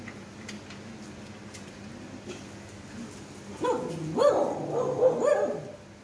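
A dog barking and whining in a quick run of short calls for about two seconds, starting about three and a half seconds in.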